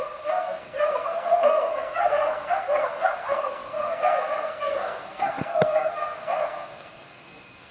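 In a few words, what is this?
beagles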